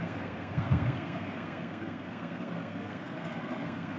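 Steady whirring room noise from a ceiling fan, with a brief low sound just under a second in.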